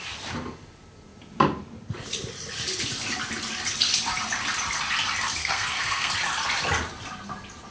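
A sharp knock about one and a half seconds in, then a bathroom tap running water into the sink basin as a steady hiss for about five seconds, which stops near the end.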